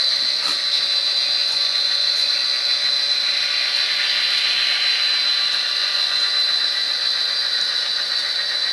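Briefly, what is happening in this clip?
Tsunami sound decoder in an HO-scale diesel locomotive playing steady engine running sound through the model's small speaker, with a mechanical, rattly character.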